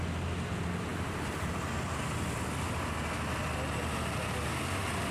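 Diesel engine of a Hino 500 cement tanker truck running as the truck drives past, over steady road traffic noise. A brief click sounds near the end.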